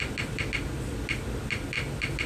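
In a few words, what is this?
keyboard typing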